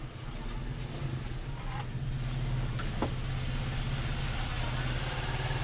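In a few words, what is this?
circuit board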